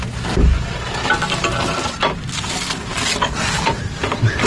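A metal tray clanking and scraping as it is pushed into an oven, with one heavy thump about half a second in and scattered metallic clicks and rattles after it.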